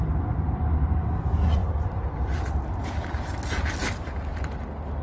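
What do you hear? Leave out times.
A few crunching footsteps on loose gravel.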